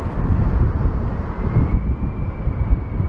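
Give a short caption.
Boeing 747-400 freighter's jet engines on final approach: a low rumble.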